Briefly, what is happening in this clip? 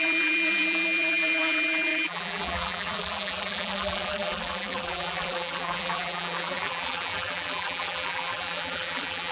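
Handheld electric power tool running with a steady motor whine on wooden furniture.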